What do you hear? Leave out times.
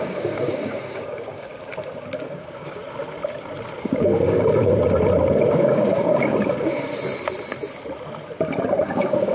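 Scuba diver breathing through a regulator underwater: a low water hiss.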